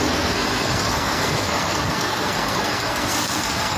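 V/Line Sprinter diesel railcars passing close by at speed, a steady loud rush of engines and wheels running on the rails.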